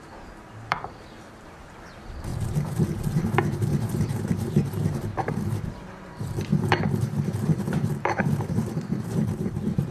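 Granite pestle crushing and grinding fennel seeds in a granite mortar: a gritty scraping and crunching that starts about two seconds in, with a sharp stone-on-stone knock every second or two. Before that, one single tap.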